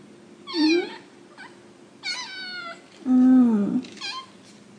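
Domestic cat meowing four or five times. The longest and loudest call comes a little past the middle and slides down in pitch.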